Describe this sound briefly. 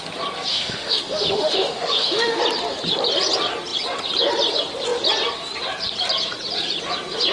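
Many birds chirping continuously and quickly.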